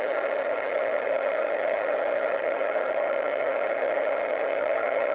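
Craft heat embossing tool running steadily, a constant blower whir and rush of hot air, melting clear embossing powder on stamped cardstock.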